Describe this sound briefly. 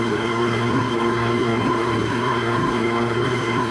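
Electric stand mixer running steadily at a constant speed, its beater turning through thick cake batter of flour, eggs, sugar and oil in a steel bowl.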